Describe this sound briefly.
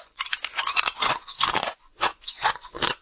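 Hard ice being bitten and chewed right at a close microphone: dense, rapid crunching and cracking.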